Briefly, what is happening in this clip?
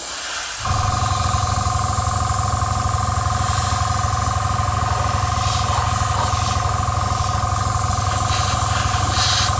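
An airbrush spraying, with its compressor's steady hum and two held tones under the hiss of the air. The air stops and starts several times.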